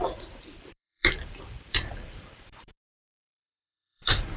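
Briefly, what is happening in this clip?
Soft wet clicks and smacks of people chewing boiled eggs and herbs.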